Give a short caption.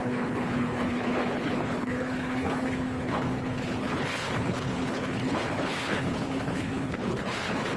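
Snowmobile engine running under way on a trail.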